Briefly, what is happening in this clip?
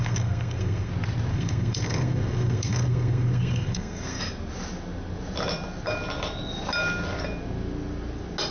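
Light, irregular clicks and taps of cooking utensils, a wooden spoon and metal tongs, against a frying pan and a metal mesh strainer as fried pieces are lifted out, over a faint low hum.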